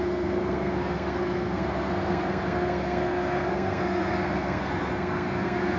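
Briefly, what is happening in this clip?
Wheeled feller buncher running steadily.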